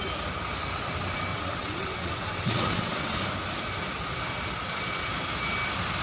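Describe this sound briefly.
Diesel container truck running as it manoeuvres.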